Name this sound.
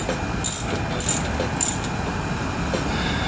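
ratchet wrench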